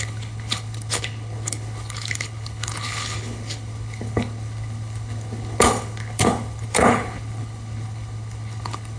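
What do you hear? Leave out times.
Slime being handled and poured by hand: scattered sticky pops, crackles and clicks.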